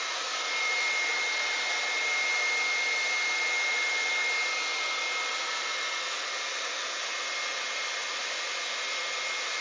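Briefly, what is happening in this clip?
Hand-held hair dryer blowing steadily with a high whine.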